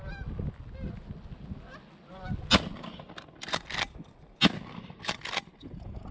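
Canada geese honking, then two shotgun blasts about two seconds apart from a pump-action shotgun. Each blast is followed by a quick pair of sharp clacks, the fore-end being pumped back and forward to chamber the next shell, while the geese keep calling.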